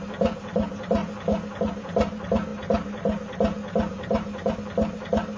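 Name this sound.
oil engine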